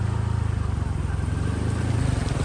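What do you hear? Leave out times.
A small engine running steadily at close range, with a low, even hum.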